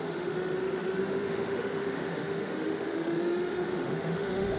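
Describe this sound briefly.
Electric go-kart motors whining as the karts accelerate away.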